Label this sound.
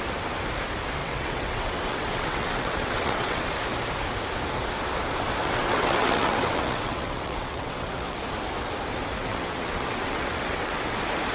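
ocean waves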